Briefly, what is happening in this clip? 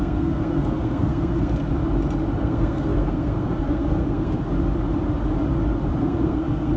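Steady cabin noise of a Boeing 737-700 in descent, heard from a seat over the wing: engine and airflow noise with an even hum, holding one level throughout.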